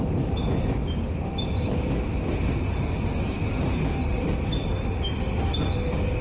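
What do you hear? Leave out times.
Train running with a steady low rumble, and a repeating run of short high tones over it.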